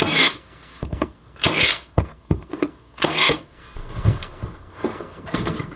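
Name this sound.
nail gun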